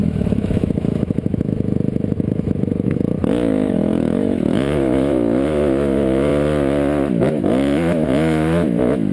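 Dirt bike engine under the rider, running choppy at low revs at first, then opening up about three seconds in. It revs up and down under load while climbing a rocky hill, with a couple of brief drops in the revs near the end.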